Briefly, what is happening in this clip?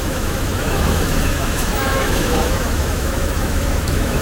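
Busy city street ambience: a steady low traffic rumble with passers-by talking.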